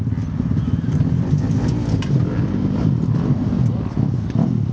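Dirt bike engines running steadily, with a few light knocks on top.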